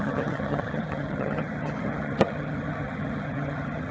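Spring water gushing and churning through the concrete sluice of an old grist mill: a steady rushing noise. A single sharp click about two and a half seconds in.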